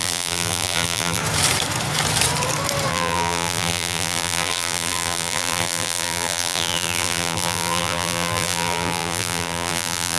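Newborn macaque giving thin, arched coo calls every couple of seconds, with a couple of short, high, falling squeaks. Dry leaves crackle and rustle as the monkeys move and handle them.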